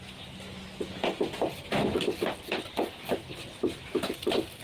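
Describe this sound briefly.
Knife slicing onion held in the hand, the pieces dropping with light clinks into an empty stainless steel pot.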